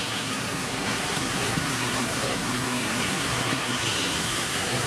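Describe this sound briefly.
Steady street traffic noise with faint voices in the background.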